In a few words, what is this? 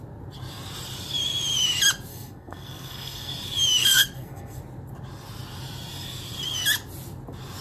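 marker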